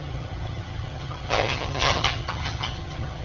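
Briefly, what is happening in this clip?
Someone rummaging out of view: scattered knocks and clicks.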